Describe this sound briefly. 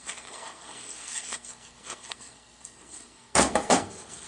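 Emery cloth rubbed by hand inside the aluminium bore of a Hydro-Gear hydraulic pump housing, where the shaft bearing sits.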